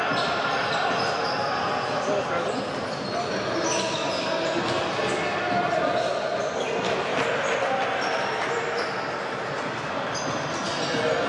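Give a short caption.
A basketball bouncing on a hardwood court during live play, with voices from players and spectators carrying through the hall.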